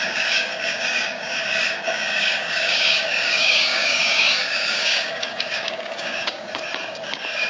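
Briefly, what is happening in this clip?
Wood pellet burner running with its small DC blower turned down to about 6 volts: a steady hiss of the forced-draught fire over a steady fan hum.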